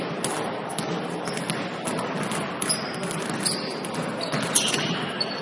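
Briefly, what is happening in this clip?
Basketball being bounced and dribbled on a court during a game, with many sharp knocks over players' shouting and chatter and short high squeaks scattered throughout.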